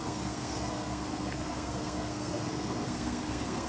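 Mobile crane's diesel engine running steadily under load, an even mechanical hum with a low held tone.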